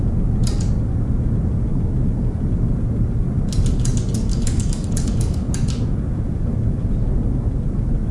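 A steady low rumble with passages of quick, dry scratching over it: two short scratches at the start, a longer run of rapid scratches in the middle, and more starting near the end.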